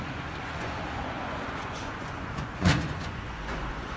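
Steady low mechanical hum from an AT/CVT transmission fluid exchange machine at work on a running car, with one sharp knock about three seconds in.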